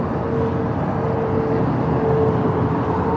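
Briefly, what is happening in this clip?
Sur-Ron Light Bee X electric dirt bike under way: the motor and freshly replaced chain drive whine, the pitch rising and falling as the speed changes.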